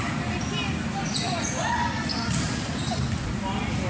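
A volleyball smacks once, sharply, about two and a half seconds in, in a large gym hall, over faint voices in the background.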